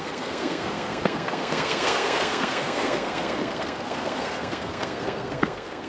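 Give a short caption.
Rushing river water in a stretch of rapids, a steady wash with small splashes, with wind buffeting the microphone.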